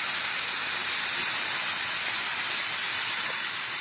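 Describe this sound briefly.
New York strip steak sizzling on a hot flat-top griddle, held on its edge with tongs to sear it.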